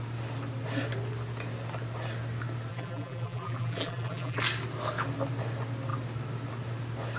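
A person chewing toasted bread, with small wet mouth sounds and crunches, over a steady low hum; a sharp click stands out about four and a half seconds in.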